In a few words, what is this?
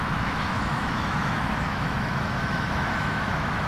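golf club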